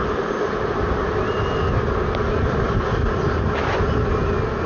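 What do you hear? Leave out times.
Buckfast honeybees flying around the hive entrances, a faint steady buzzing hum.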